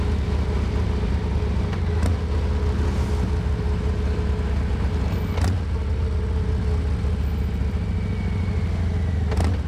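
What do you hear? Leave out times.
Harley-Davidson Heritage Classic 114's Milwaukee-Eight 114 V-twin engine running steadily while riding. About four sharp clicks are scattered through it.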